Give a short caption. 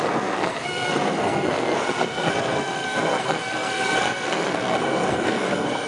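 Airflow rushing over the microphone of a radio-controlled model plane's onboard camera in flight, with the plane's motor whining throughout.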